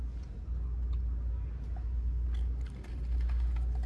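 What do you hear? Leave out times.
Scattered light clicks and taps as cardboard French fry cartons are picked up and handled on a table, over a steady low hum.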